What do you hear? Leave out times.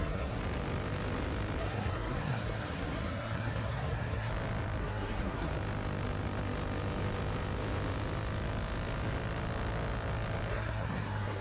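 Champ buggy racing engine running hard.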